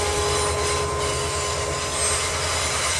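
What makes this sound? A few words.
freight train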